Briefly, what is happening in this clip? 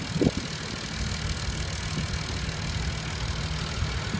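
New Holland 8340 pulling tractor's diesel engine idling steadily.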